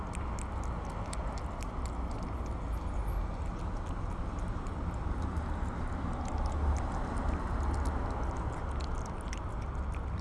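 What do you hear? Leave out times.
A cat eating wet food from a plastic bowl right beside the microphone: many quick, irregular wet chewing clicks over a steady low rumble.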